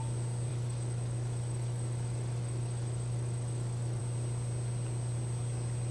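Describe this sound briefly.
Steady low hum with hiss and a faint high-pitched whine, unchanging, with no distinct sounds over it.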